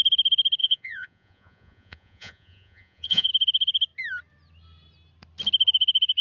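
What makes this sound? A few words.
bird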